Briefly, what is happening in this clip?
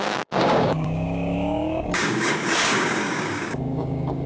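Car engine revving up in short cut-together clips.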